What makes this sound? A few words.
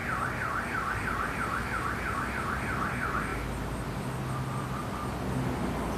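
car alarm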